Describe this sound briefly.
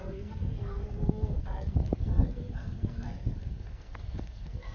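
Footsteps on stone paving, a string of irregular knocks, over a constant low rumble of wind on the microphone.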